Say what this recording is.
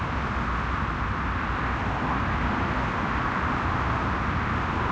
City Highway Busy
Busy, City, Highway